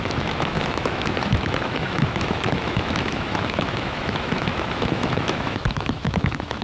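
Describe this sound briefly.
Steady rain falling, a dense, irregular patter of individual drops.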